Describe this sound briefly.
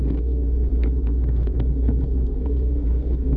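Bicycle tyres rolling over a brick-paved street, picked up by an action camera mounted on the bike. A loud, steady rumble with frequent small rattles and knocks.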